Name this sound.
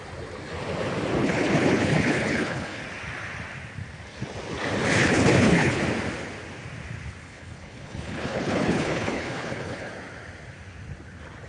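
waves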